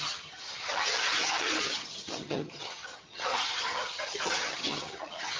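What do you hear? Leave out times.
Clothes being washed by hand in a large tub of water, lifted out and plunged back again and again, with splashing and water pouring off the wet cloth.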